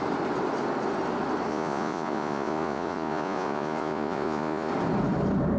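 Steady cabin roar of an Airbus A340-600 in flight, engine and airflow noise heard from an economy window seat. About five seconds in it grows louder and deeper, with the hiss thinning out.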